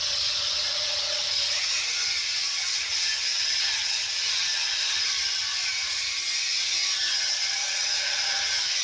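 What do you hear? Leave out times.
Angle grinder cutting through a steel truck frame rail: a steady grinding hiss over a motor whine that wavers as the pressure on the cut changes.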